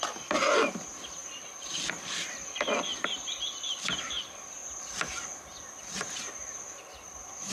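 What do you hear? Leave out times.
A knife slicing dragon fruit on a plastic cutting board.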